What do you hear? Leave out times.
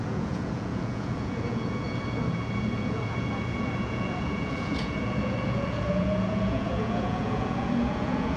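Seoul Line 9 9000-series electric subway train running through a tunnel with a steady rumble.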